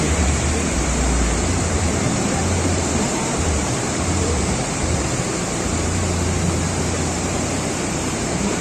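Small waves breaking and washing up the shore in a steady rush of surf, with an uneven low rumble underneath.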